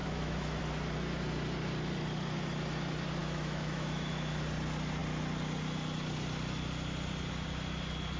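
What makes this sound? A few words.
sawmill engine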